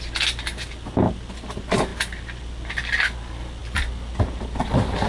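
Scattered clicks and scrapes of a cardboard box being cut open with a knife and handled.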